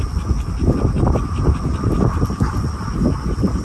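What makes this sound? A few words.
dog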